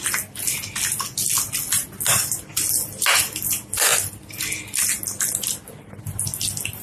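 A metal spoon stirring thick curd with grated cucumber, chopped onion and herbs in a glass bowl: irregular soft wet squelches and scrapes, with a few sharper clicks of the spoon against the glass.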